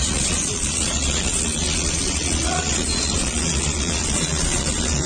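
Tap water running in a steady stream into a large aluminium stockpot, splashing onto beef bones, beef and chopped vegetables as the pot fills.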